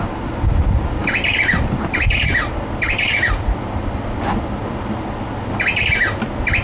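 Recorded penguin calls played from a children's sound book's small speaker: three short squawks about a second apart, then after a pause three more. A few soft knocks from the board-book flap being handled come first.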